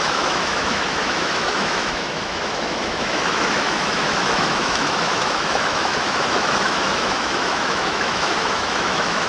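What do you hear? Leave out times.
Fast-flowing river rushing steadily past the bank.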